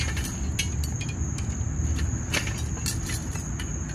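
Crickets chirring in a steady high drone, with scattered light clicks and taps over a low background rumble.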